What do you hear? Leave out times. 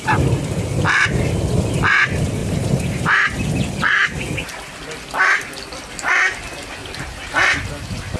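Mallard hen quacking.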